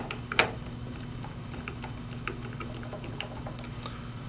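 Small screwdriver turning the clamp screws of a motor drive's screw terminal block as a wire is fastened in. Two sharp clicks about half a second apart in the first second, then a run of faint light ticks, over a low steady hum.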